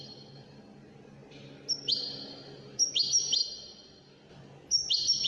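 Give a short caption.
European goldfinch of the Moroccan 'widani' type singing.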